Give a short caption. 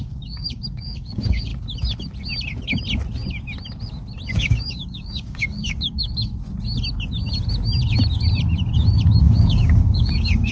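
A brood of silkie chicks peeping continuously.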